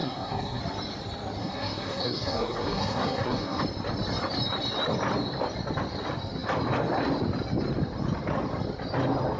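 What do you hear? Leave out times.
Crawler bulldozer working: its steel tracks squeal and clank over the steady run of the diesel engine.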